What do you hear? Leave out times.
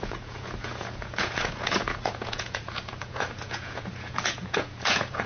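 Plastic lure packaging and a plastic shopping bag crinkling and crackling as they are handled, in sharp irregular clicks.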